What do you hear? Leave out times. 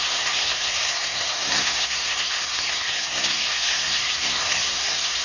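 Rohu fish steaks frying in hot oil in a kadai, a steady loud sizzle with a few sharper crackles as pieces go in and are moved with a wooden spatula.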